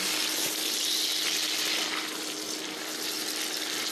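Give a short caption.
Raw chicken pieces and fried onions sizzling in hot oil in a pot as they are stirred with a spatula.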